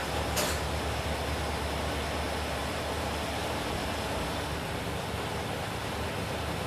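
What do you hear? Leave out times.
Interior running noise of a KiHa 20 diesel railcar: a steady drone of the diesel engine and wheels on the rails.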